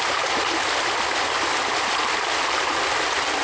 Chung Lu Keng River, 桃米里 Puli Township - Stream
Stream, Flow
Zoom H2n MS+XY